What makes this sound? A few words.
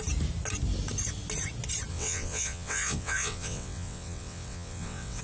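cooking utensils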